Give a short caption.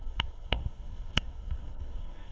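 Close handling noise: about a dozen sharp clicks and taps at irregular intervals over a low rumble, as a plastic device is handled right at the microphone.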